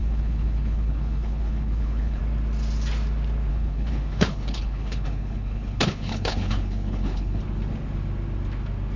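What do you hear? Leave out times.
Pieces of scrap iron being thrown off a trailer, landing with irregular metal clanks and bangs.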